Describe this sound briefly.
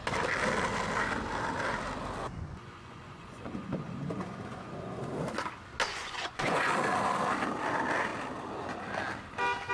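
Skateboard wheels rolling on concrete, with sharp board clacks from pops and landings and a stretch of a board grinding down a metal handrail.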